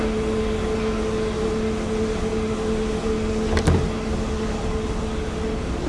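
Steady machine-shop hum with a low tone and a second tone an octave above; the tones fade out near the end. Two sharp clicks cut through it, one just after the start and a louder one about three and a half seconds in.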